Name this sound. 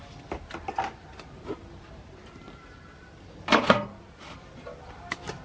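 steamer pot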